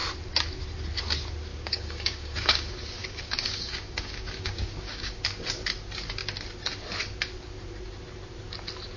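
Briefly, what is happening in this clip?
Staffordshire bull terrier eating soft food from a stainless steel bowl: a steady run of quick, wet smacking clicks from its mouth.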